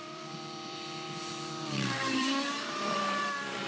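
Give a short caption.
RJX X50 radio-controlled helicopter's two-stroke glow engine, running on nitro fuel at high revs, with a whine that rises and falls in pitch as the helicopter climbs, dives and turns, growing louder and fainter as it passes.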